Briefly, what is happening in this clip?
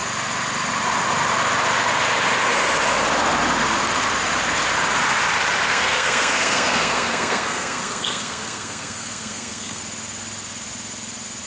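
Tour bus engines labouring along a winding mountain road, with a steady low engine drone.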